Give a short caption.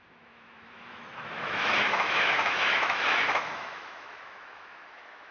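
Passenger train approaching and passing over a level crossing at speed.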